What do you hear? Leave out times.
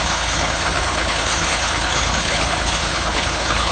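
International Farmall 966 tractor's engine running steadily at idle.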